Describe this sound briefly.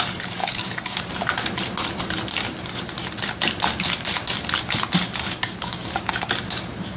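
Wire whisk beating eggs and sugar in a stainless steel bowl.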